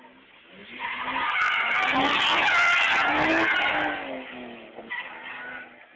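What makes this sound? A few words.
car tires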